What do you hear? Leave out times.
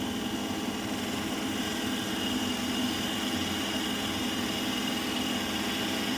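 A detail gouge cutting a spinning maple blank on a wood lathe: a steady hiss of the cut over the lathe's motor hum.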